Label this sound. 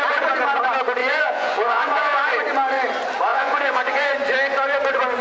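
speech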